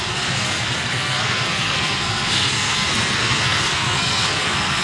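Mi-17-type twin-turbine military helicopter running on the ground: a steady, loud rush of turbine and rotor noise.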